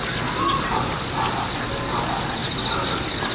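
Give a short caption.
Outdoor ambience of insects chirping in quick repeated pulse trains, with a thin steady high insect tone and scattered bird calls over it.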